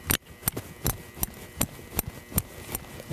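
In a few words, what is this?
footsteps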